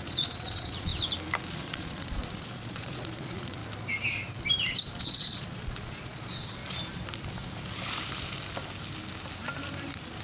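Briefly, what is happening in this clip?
Tomato paste and oil sizzling steadily in a small pan over campfire embers, with a wooden spoon stirring now and then. Birds chirp over it in four short, loud high-pitched bursts.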